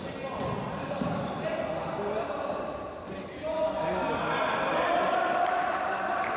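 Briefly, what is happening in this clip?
A basketball being dribbled and bouncing on an indoor court, with players' voices echoing in the gym.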